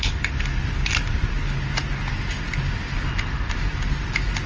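Scattered light clicks and taps of gloved hands handling an opened Vivo Y12 smartphone's plastic frame and battery, the sharpest about a quarter second and a second in, over a low steady hum.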